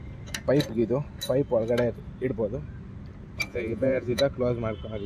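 Sharp metallic clinks of a hand working a wire latch hook on a small hinged steel flap of a truck's body panel. There are about half a dozen separate clicks.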